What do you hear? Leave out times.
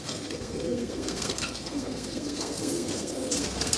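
A large flock of domestic pigeons cooing together, many overlapping calls with no break, with occasional sharp clicks.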